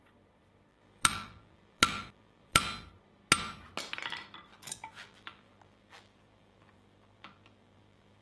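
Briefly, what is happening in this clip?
Forging blows on a top tool driving red-hot angle iron into a grooved bottom tool, sharp ringing metal-on-metal strikes.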